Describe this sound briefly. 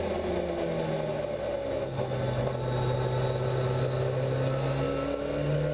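Millington-engined Ford Escort race car heard from inside the cockpit, driven hard through the gears.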